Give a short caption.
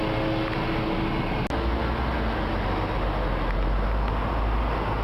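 A motor vehicle in motion: steady engine and road noise, with a low hum that shifts in pitch now and then.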